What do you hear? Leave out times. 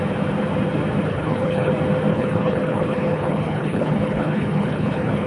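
Steady fan hum and hiss with a constant mid-pitched tone, unchanging throughout.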